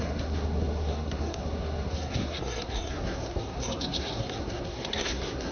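A winter flock of small songbirds calling, with many short, high, thin call notes and some quick down-slurred chips that grow busier in the second half, over a steady low rumble.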